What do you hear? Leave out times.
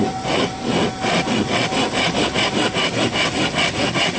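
Ishinoko Genbaya folding saw cutting through a thin branch.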